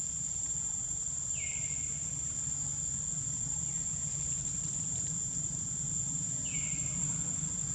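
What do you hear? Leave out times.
Outdoor ambience: a steady high-pitched insect drone over a low, steady rumble.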